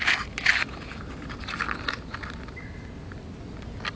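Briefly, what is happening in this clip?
Galvanized steel hurricane oil lanterns being handled and readied for lighting: wire handles, guards, caps and globe levers clink, rattle and scrape against each other and against the wooden table, in irregular bursts of knocks.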